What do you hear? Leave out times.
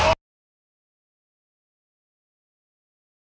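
Volleyball rallies in a sports hall: players' voices shouting and calling over the thuds of the ball being hit, with short high tones several times.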